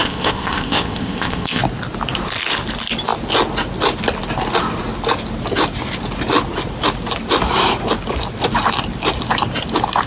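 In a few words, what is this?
chewing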